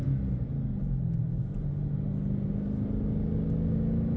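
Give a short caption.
Car engine and tyre noise heard from inside the cabin while driving, a steady low drone.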